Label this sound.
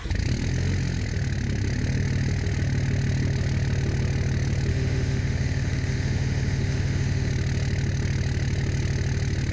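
diesel engine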